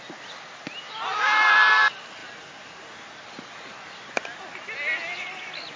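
A loud, held shout lasting about a second, starting about a second in and cut off sharply. About four seconds in comes a single sharp crack of a cricket bat striking the ball, followed by fainter calls from the players.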